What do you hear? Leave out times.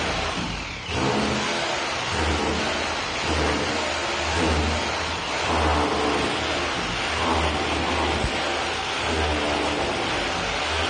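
A 2-26 rotary hammer drill hammering into a plastered brick wall.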